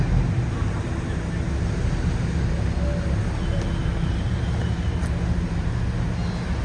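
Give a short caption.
Outdoor city ambience.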